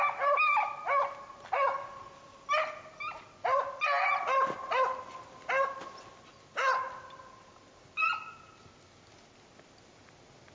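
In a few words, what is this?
dog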